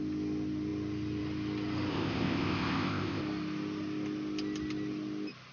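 A steady low hum with a rushing swell through the middle, cutting off suddenly about five and a half seconds in.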